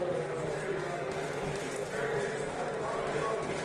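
Gloved punches landing on a small chain-hung heavy bag fitted with a frame of bars, in an uneven series of knocks, with voices in the background.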